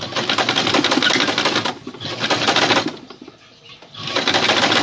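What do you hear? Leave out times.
Electric domestic sewing machine stitching a hem in three runs of fast, even needle strokes with short pauses between them.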